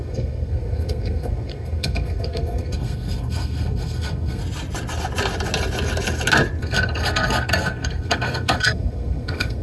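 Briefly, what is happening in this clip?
Screwdriver turning out the screws that hold an amplifier circuit board to its heatsink: metal scraping and small clicks.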